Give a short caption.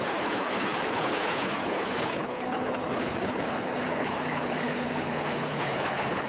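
Jet boat engine running at speed under a steady rush of water and wind on the microphone; the engine's hum shifts in pitch a few times.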